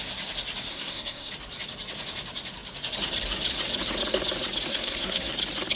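Small motors of a wall-mounted robotic arm in an art installation, making a rapid, dense high-pitched clicking chatter as the arm moves. The chatter grows louder about three seconds in.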